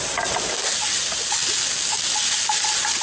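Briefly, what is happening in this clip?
Sliced onion and chopped red chilli sizzling in a frying pan on a portable gas stove as it is stirred with wooden chopsticks, with a few light clicks from the stirring.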